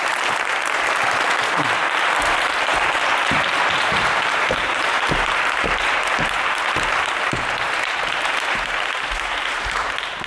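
Audience applauding, a dense spatter of many hands clapping that fades out near the end.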